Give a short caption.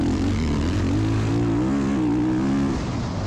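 2022 Kawasaki KX450's single-cylinder four-stroke engine running hard under throttle.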